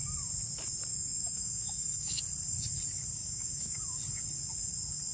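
Steady, high-pitched drone of insects calling, with a low rumble underneath.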